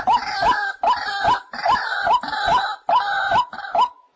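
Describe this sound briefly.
White-breasted waterhen calling.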